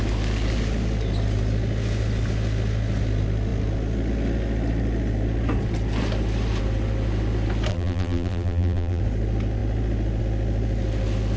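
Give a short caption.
New Holland mini excavator's diesel engine running steadily as the arm digs, with a few short knocks and scrapes as the bucket tears sticks and mud out of a beaver dam.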